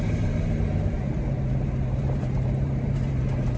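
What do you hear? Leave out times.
Diesel engine of an ex-US military truck running steadily on the road, its note shifting pitch a few times as speed and gears change.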